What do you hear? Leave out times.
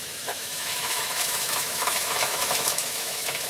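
Homemade sugar and potassium nitrate smoke bomb burning.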